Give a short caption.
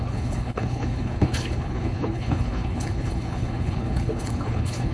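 Close-up eating sounds: chewing fried food, with soft wet mouth clicks scattered through, over a steady low hum.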